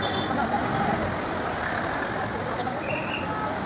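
Busy street traffic: a steady wash of passing vehicle noise, with a couple of brief high tones, near the start and about three seconds in.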